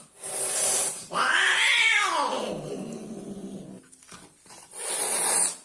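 Domestic cat caterwauling as a mating pair separate: a short hiss, then a yowl that falls in pitch into a low growl, and a second hiss near the end.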